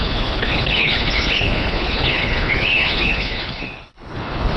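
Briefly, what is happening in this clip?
Small birds singing and chirping in woodland.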